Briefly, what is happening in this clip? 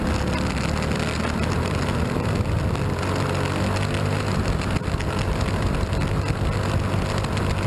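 Mini wedge race car's engine running hard at racing speed, its note rising and falling a little through the laps, heard onboard with a steady rush of wind on the microphone.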